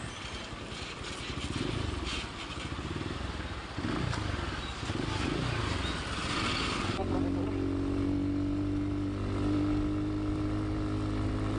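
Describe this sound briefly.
Trail motorcycle engine running while riding, its pitch rising and falling with the throttle.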